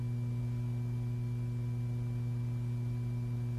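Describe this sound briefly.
Steady electrical hum on an old film soundtrack: one low tone with several fainter higher tones above it, unchanging throughout.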